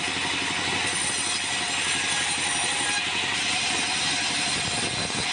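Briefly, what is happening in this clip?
Sawmill bandsaw running steadily, its blade cutting lengthwise through an acacia log as it is fed across the table.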